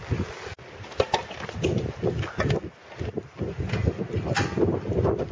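Wind buffeting the microphone: an uneven low rumble that swells and dips, with scattered small clicks.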